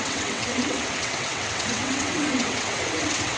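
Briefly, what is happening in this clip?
Rain falling steadily on leaves and on a wet concrete yard, an even hiss throughout.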